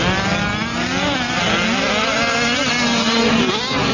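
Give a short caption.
Several 1/5-scale gas RC trucks' small two-stroke engines running together on track, their overlapping pitches rising and falling as they rev up and back off.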